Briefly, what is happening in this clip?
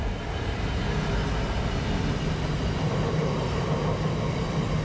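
Freight train of red box wagons passing at speed.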